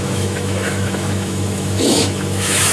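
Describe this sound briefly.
Kitchen utensils being handled against dishes.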